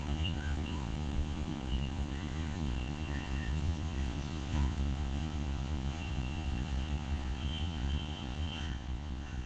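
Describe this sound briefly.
Long Indian Railways express of LHB passenger coaches rolling slowly along the track, a steady low rumble of wheels on rail, with a few faint short high-pitched squeaks.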